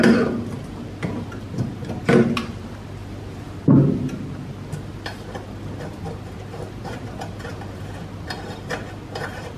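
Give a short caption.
Small metal clicks, taps and light scraping as the filler cap is pressed into the tank of a kerosene hurricane lantern.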